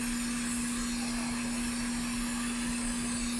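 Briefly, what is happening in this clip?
Hot air rework station blowing hot air onto an HDMI connector's solder joints to melt them for desoldering. It makes a steady blower hum with a constant hiss of air.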